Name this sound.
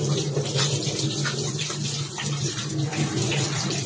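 water tap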